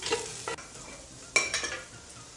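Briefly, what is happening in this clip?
Diced bacon frying in a hot clay pot while a wooden spatula stirs it, with a light sizzle and several scrapes and knocks of the spatula against the pot.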